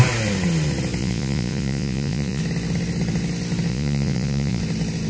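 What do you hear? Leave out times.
Two-stroke chainsaw engine idling steadily.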